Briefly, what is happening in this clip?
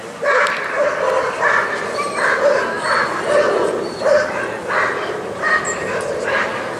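A dog barking repeatedly.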